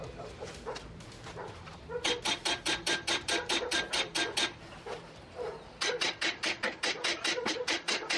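Two quick runs of sharp metallic clicks, about six a second, with a short pause between, from hand-tool work on a Volkswagen Beetle's front beam axle.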